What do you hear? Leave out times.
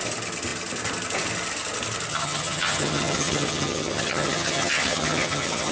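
Home-built model steam locomotive.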